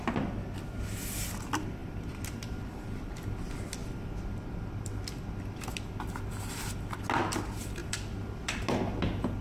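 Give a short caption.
Handling noise on a desk: a cardboard box being opened and an aluminium-bodied electromagnetic door lock lifted out and set down, with scattered clicks and knocks and a brief rustle.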